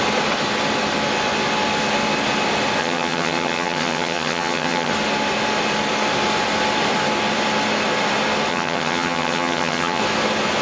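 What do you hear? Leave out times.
Steady cockpit noise of an Airbus A320-200 in flight after takeoff: the constant rush of airflow and engines, with a few faint steady tones running through it.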